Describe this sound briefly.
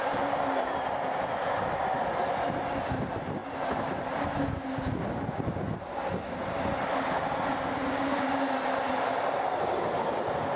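Freight train hauled by a Class 66 diesel locomotive passing close on the near track: a continuous loud rumble and clatter of wagon wheels on the rails.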